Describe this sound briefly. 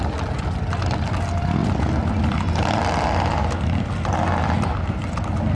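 Steady low engine drone from a motor vehicle or aircraft, holding an even level throughout.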